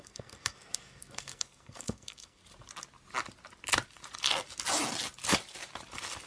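Plastic shrink wrap being picked at and torn off a Blu-ray case by hand: scattered crackles and clicks, with louder stretches of tearing and crinkling about three to five seconds in.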